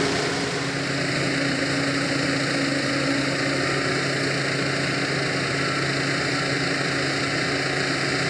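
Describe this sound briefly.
John Deere S670i combine harvester running steadily while harvesting rice: engine and threshing machinery with several steady tones.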